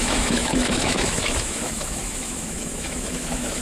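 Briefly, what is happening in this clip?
Santa Cruz Chameleon hardtail mountain bike ridden over a dirt trail: a steady rumble of tyres and wind on the microphone, with frequent rattles and clacks as the bike goes over bumps and roots.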